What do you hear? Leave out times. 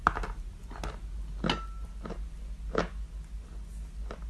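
Crunchy bites and chewing of a lump of edible chalk: a series of sharp crunches, about seven.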